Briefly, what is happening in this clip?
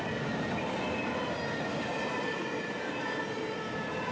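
Double-stack intermodal freight cars rolling past at speed: a steady, loud rumble and clatter of steel wheels on rail, with a wavering, high squeal from the wheels running through it.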